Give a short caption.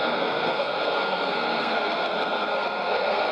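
Steady hiss and static from a Sony ICF-2001D shortwave receiver tuned to an AM broadcast on 11835 kHz, with no speech coming through: the station's signal has faded into the noise.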